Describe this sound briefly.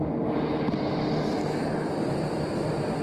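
Vertical wind tunnel running at flying speed.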